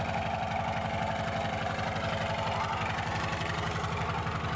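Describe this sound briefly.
Antonov An-2 biplane's nine-cylinder radial engine idling on the ground, a steady, loud, pulsing drone with the propeller turning.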